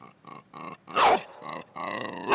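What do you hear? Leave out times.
A dog barking in short, loud, sharp barks at irregular intervals, often two or three in quick succession, with growling in between.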